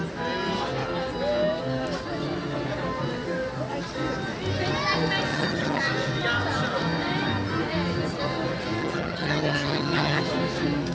Binaural recording made on the bi-annual 'Home Made Marker' in the Zeehelden Quater of The Hague.